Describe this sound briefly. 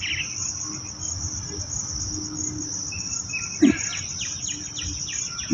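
Steady, continuous high-pitched insect chorus, with scattered short chirps and a few sharp clicks.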